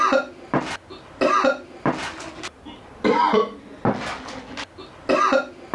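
A man coughing and gasping in short bursts, about one a second, his mouth burning from a bite of very hot ají pipí de mono chili.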